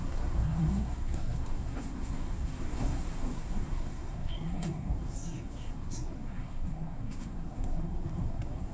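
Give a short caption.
Solaris Trollino II trolleybus standing still with a steady electric hum.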